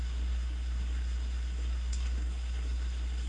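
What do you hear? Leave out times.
Steady low electrical hum on the recording.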